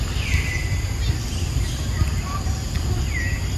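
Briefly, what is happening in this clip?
Outdoor ambience: a steady insect drone over a low rumble.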